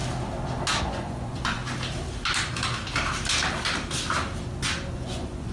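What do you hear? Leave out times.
Household clatter: scattered knocks and clicks of objects being handled in a room over a low steady rumble.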